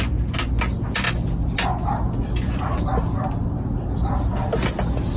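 Blue 1/4-inch plastic tubing being handled and pushed into a push-fit fitting: a few scattered light clicks and rustles over a steady low hum.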